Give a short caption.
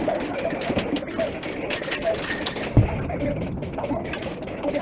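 Console table being assembled: a dense run of light clicks, taps and rustles as the metal frame and tabletop are handled.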